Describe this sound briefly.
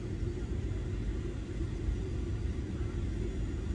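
Airliner cabin noise during the descent to land: a steady low rumble of engines and airflow heard from a window seat.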